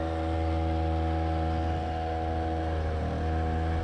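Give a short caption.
Small 49 cc engine on a motorized bicycle running at a steady speed.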